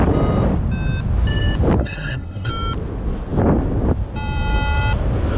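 A paraglider's flight variometer beeping: about five short beeps whose pitch rises then falls, then two longer, lower tones near the end, the beeping signalling rising air. Wind rushes over the microphone throughout.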